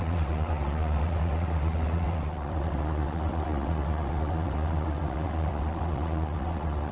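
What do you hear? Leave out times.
Steady cabin noise of a Boeing 737-800 in cruise flight: a loud, deep rumble of the CFM56 engines and the airflow, shifting slightly in tone a few times.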